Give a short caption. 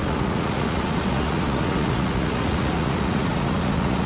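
Harley-Davidson FXSBSE Breakout's Twin Cam V-twin running through a Jekill & Hyde exhaust while cruising at steady speed, a crisp exhaust note holding an even pitch over road and wind noise.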